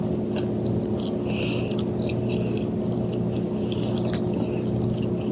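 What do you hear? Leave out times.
Close-up chewing and wet mouth sounds of a person eating shrimp scampi pasta and bread, with many short sharp clicks and smacks scattered throughout. A steady low hum runs underneath.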